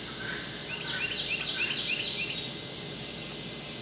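A bird calling outdoors: a quick run of repeated high chirps, about five a second, lasting under two seconds, over steady outdoor background noise.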